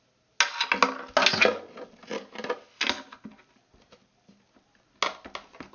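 Plastic RC jet fuel tank being handled as its fuel line plumbing is pushed back in and the fitting seated in the tank's neck: hollow plastic knocks, tubing rustle and small clicks, in a burst of about two and a half seconds, then a few more knocks near the end.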